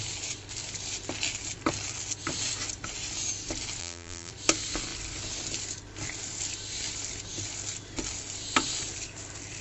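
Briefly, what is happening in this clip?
A wooden spatula stirring and mashing a thick cooked-rice mixture in a stainless steel pot: faint squishing and scraping with irregular light knocks of the spatula against the pot.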